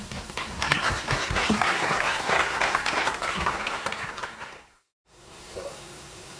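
Audience clapping, a dense patter of many hands that tapers off after about four and a half seconds. It cuts out briefly near the end and gives way to a faint steady hum.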